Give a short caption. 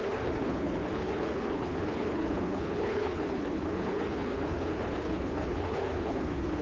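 Steady, loud, engine-like drone.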